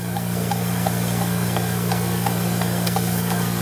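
A steady low hum with faint, evenly spaced ticking about three times a second.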